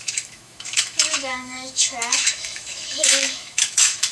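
Plastic toy train coaches clicking and clattering as they are pushed along and fitted together on plastic track, with one sharp click about four seconds in. Between the clicks a child makes wordless voice sounds.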